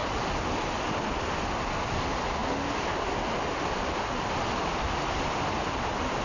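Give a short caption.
Waves breaking and washing on the shore, with wind on the microphone adding a low rumble; a steady rushing noise.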